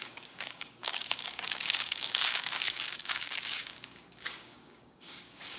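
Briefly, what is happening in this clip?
Crinkling and rustling of handled packaging, with a few sharp clicks.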